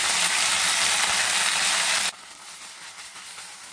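Wet, freshly washed fenugreek leaves sizzling loudly as they hit hot oil in an iron kadai, the wash water on them spitting into steam. The loud hiss cuts off suddenly a little over two seconds in, leaving a quieter frying sizzle as the leaves are stirred.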